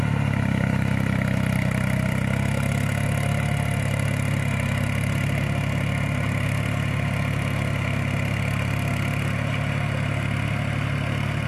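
Tractor's diesel engine running steadily at an even pitch while the tractor works a flooded paddy field.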